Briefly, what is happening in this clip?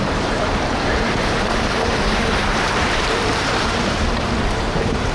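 Motorboat engines running with a faint steady hum under the rushing of water and wind.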